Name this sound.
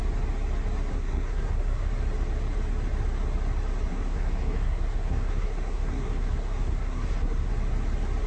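goose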